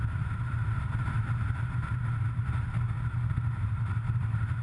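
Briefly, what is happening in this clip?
A road vehicle cruising steadily at highway speed: an even low hum of engine and tyres with rushing road and wind noise, holding the same pitch with no revving or gear changes.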